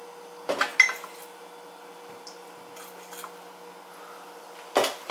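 Spoon clinking in a small glass dish as protein powder is stirred with water, with a sharp clink about half a second in and two louder knocks near the end, over a steady faint hum.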